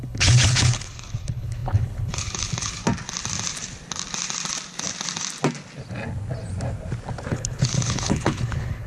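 Rustling and crinkling of a player moving in grass against a cardboard box, with three or four sharp snaps spread through, the loudest about 2.5 and 5.5 seconds in.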